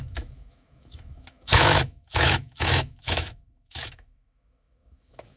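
Impact gun with a 22 mm socket hammering the steering wheel retaining nut loose in four short bursts about half a second apart, then a brief fifth. A few light clicks of the socket being seated come before.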